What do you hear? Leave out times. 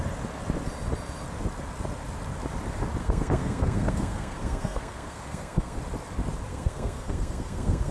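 Wind buffeting the microphone of a handlebar-mounted bike camera as a road bike rolls along, with frequent short knocks from the bike jolting over cracked asphalt.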